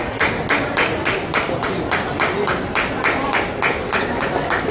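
Hands clapping in a steady, even rhythm, about three claps a second, over the murmur of an indoor crowd.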